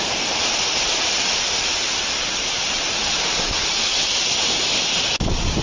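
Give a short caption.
Small surf washing onto a sandy beach, with wind on the microphone.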